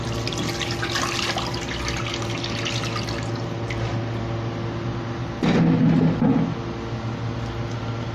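Water being poured into a granite-coated cooking pot, a steady stream splashing as the pot fills. A louder burst about five and a half seconds in lasts about a second.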